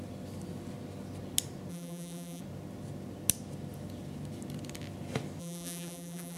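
Three small, sharp metallic clicks about two seconds apart, the second the loudest, from the parts of a 1:3.5-scale miniature Mauser 98k rifle being handled.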